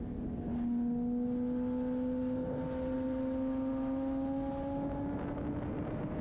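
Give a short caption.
Kawasaki ZX-10R inline-four sportbike engine running at highway speed, with wind rushing over the microphone. The engine note dips slightly.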